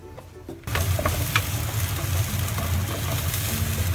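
Onion wedges sizzling as they are stir-fried in oil in a non-stick frying pan on a gas burner, the pan being shaken. The frying starts suddenly about a second in and then holds steady, with a few light clicks and knocks of the pan.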